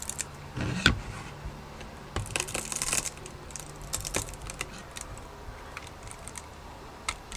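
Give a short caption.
Irregular bursts of snapping and crackling as white plastic is broken off a freshly 3D-printed model by hand (printed in Polymaker PolyMax filament), with short pauses between the bursts.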